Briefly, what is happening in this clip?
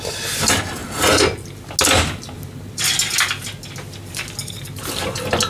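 Liquid sloshing as a hand and chopsticks fish through simmered beef tendon in broth in a stainless steel pot.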